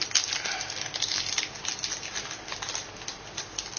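Cellophane wrapper of a toy minifigure pack crinkling and crackling as it is torn open, loudest at the very start and then continuing in softer irregular crackles.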